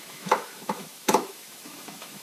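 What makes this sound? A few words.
screwdriver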